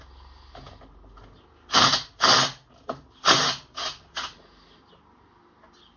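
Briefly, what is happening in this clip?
Metal tools and lathe parts clanking and knocking as they are handled and set down, in about a dozen irregular sharp strikes.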